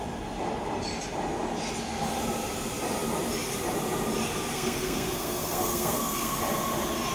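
Metro B Line subway train rolling into an underground station along the platform: a steady rush of wheel and motor noise with a faint high whine held throughout.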